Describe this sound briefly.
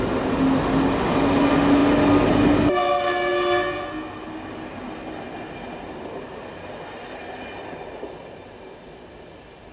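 Electric multiple unit passing close by, its motor whine rising slowly in pitch as it speeds up.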